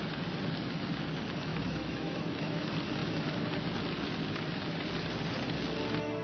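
A dense, even rushing hiss of noise, like a storm or a blaze, that cuts in abruptly and stops abruptly near the end.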